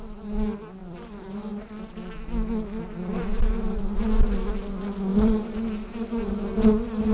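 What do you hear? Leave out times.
A honeybee hive buzzing.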